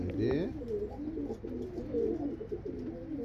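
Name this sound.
pigeon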